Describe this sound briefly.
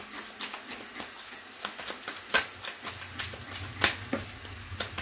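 Tarot deck being shuffled by hand: a long run of quick, irregular card clicks and flutters.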